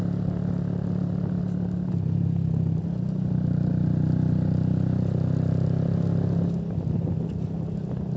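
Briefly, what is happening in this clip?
Motorcycle engine running under way, a steady low drone whose pitch shifts a few times with the throttle.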